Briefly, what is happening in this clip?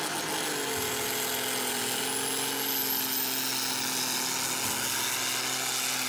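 Diesel engine of a modified International Harvester 1246 pulling tractor running at full load as it drags the weight sled.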